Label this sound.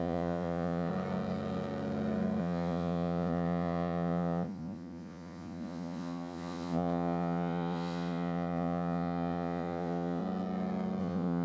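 ship horn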